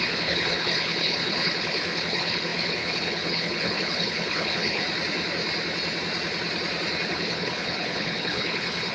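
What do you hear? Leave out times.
Sawmill saw running and cutting through a teak beam: a steady mechanical drone with blade noise.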